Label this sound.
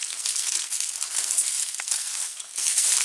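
dry grass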